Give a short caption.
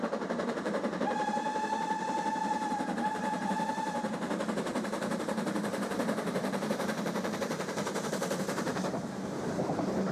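BR Standard Class 9F 2-10-0 steam locomotive 92134 and its coaches passing, a steady loud rush of locomotive and train noise.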